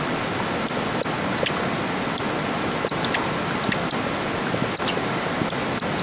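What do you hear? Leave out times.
Computer mouse clicking, about twenty short clicks at irregular intervals, faint over near-silent room tone.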